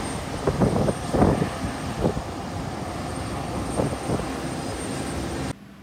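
Jet aircraft engine noise on an airport apron: a steady loud rush with a thin high whine and a few louder swells. It cuts off abruptly near the end, giving way to a much quieter low hum.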